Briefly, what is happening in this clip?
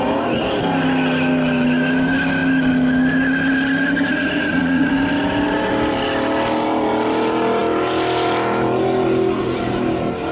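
Holden Commodore V8 held at high revs in a burnout, its rear tyres spinning and squealing on the pad.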